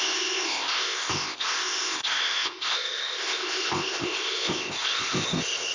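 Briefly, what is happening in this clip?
A series of sharp wooden knocks and clatter as the plywood box is fitted together and clamped.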